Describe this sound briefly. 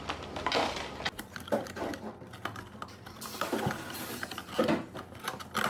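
White cardboard boxes being folded and assembled by hand: card flaps creasing, scraping and snapping into place, with irregular clicks and taps.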